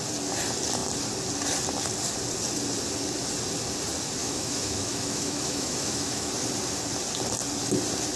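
Water boiling hard in an aluminium pot: a steady bubbling hiss. A few faint clicks of a steel ladle against the pot come near the end.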